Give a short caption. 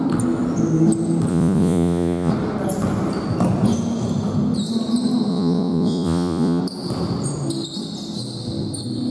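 Indoor basketball game: a ball bouncing on the court again and again, short high squeaks, and voices echoing in a large hall.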